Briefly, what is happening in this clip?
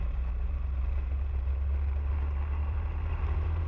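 Briggs & Stratton LO206 single-cylinder four-stroke kart engine running at racing speed, heard from the kart itself. Its note falls and rises several times as the kart slows and accelerates.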